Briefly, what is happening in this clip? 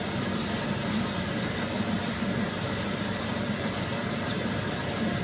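Hoover Nextra HNWL 7146 front-loading washing machine turning a wet duvet in its drum: steady water sloshing over a low motor hum.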